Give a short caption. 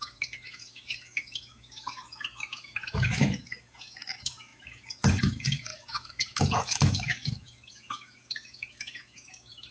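Scattered light taps, clicks and handling noises of cucumber slices and wooden sticks on a plastic cutting board.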